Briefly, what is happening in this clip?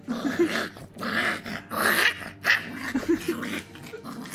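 A young puppy growling in many short bursts while it play-bites a hand. It is mock-hunting play, not real aggression.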